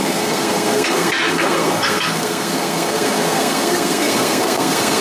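Steady hum of kitchen ventilation, with a few short light knocks of a knife on a plastic cutting board while a grouper is being filleted, in pairs about one and two seconds in.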